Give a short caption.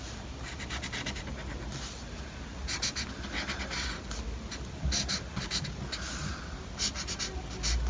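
Felt-tip marker scribbling faintly on paper, in clusters of quick back-and-forth strokes while colouring in an area.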